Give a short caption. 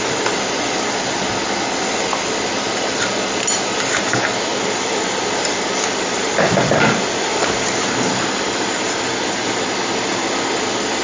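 Steady fan-like background noise.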